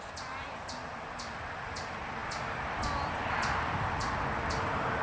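Outdoor ambience: an insect chirping in short high pulses about twice a second, over a steady rushing background noise that grows a little louder about three seconds in.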